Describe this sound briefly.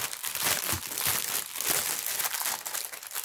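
Thin clear plastic packaging crinkling and crackling as the bag is pulled open and the strip of bagged diamond-painting drills is drawn out.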